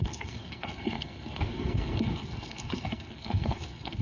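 Irregular light taps, pats and rustles as small fish are worked free of a nylon cast net by hand, the live fish flapping against the net and the dry ground and the net's chain weights clinking now and then.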